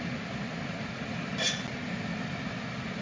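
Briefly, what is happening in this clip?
Steady low hum with four short, sharp clinks spread through it.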